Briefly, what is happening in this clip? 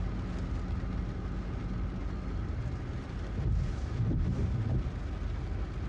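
Strong wind buffeting the microphone in a rainstorm.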